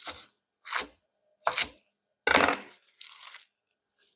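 Kitchen knife chopping fresh spinach on a cutting board: about six separate cuts, roughly one every three-quarters of a second, the fourth the loudest.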